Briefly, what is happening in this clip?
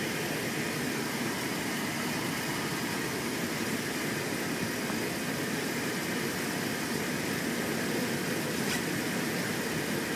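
Steady, even rumble and hiss of a vehicle engine idling.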